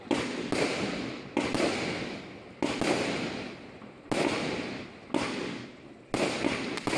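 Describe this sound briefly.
Gemstone Fireworks Destroyer, an 80-shot 25 mm multi-shot barrage cake, firing its shells into the air.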